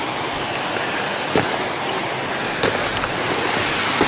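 A steady rushing noise, with a few short knocks of footsteps on stony ground scattered through it.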